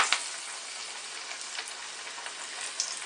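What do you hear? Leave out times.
Split-pea masala vadas deep-frying in hot oil in a kadai.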